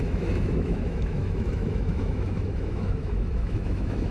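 Wind buffeting the microphone, a steady low rumble with no clear tone in it.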